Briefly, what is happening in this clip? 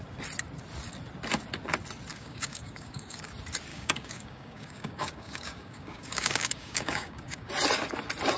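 Crackling rustles and small clicks from a box of chocolates being handled: its plastic tray and packaging.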